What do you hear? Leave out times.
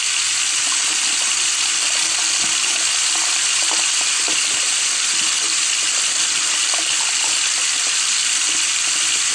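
Water running steadily from a tap into a sink, an even rushing noise that starts abruptly and holds without change.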